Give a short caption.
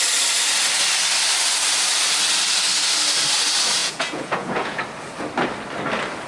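Steam locomotive No. 12, a tank engine imported from Britain in 1874, venting steam in a loud, steady hiss.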